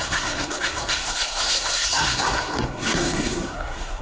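Chalk rubbing on a blackboard in quick repeated strokes, as when drawing or shading, with a louder stroke about three seconds in.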